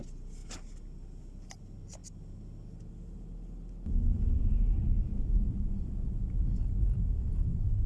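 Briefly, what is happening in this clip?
Car interior noise.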